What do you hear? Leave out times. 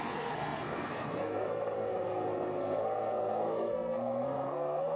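Ferrari Enzo's naturally aspirated V12 accelerating hard away, its pitch climbing steadily.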